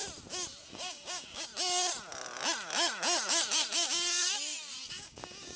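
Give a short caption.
Small SH .31 two-stroke gasoline engine of a 1/8-scale R/C truggy, revving up and down in quick, repeated swells as the truggy is driven around a dirt track.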